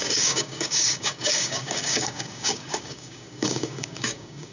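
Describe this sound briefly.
Lid of a metal paint tin being pried open with a thin metal tool worked around the rim: irregular sharp metallic clicks, knocks and scrapes, with a few louder knocks as the lid works loose.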